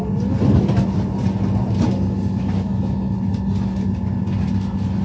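Steady electrical hum of a commuter train standing at a platform, heard inside the carriage, with a couple of brief knocks near the start.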